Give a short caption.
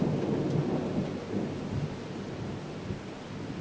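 A long roll of thunder over steady rain.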